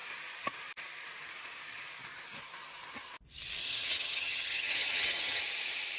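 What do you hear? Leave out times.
Marinated chicken pieces frying and sizzling in oil in a pan.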